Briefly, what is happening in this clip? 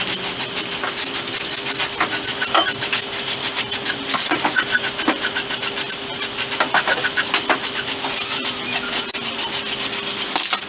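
Angle grinder grinding down weld spots on a steel bench vise body, its loud whine wavering and sagging in pitch.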